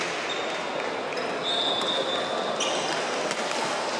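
Badminton hall ambience: a steady babble of many voices, with sneakers squeaking briefly on the wooden court floor and a single sharp click about three and a half seconds in.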